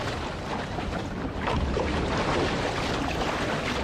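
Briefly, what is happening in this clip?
Wind buffeting the microphone over choppy sea water splashing and washing against a one-person outrigger canoe (OC-1) as it is paddled, with a few sharper splashes.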